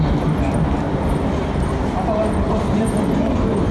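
Footsteps on a stone courtyard floor with faint, distant chatter of other people.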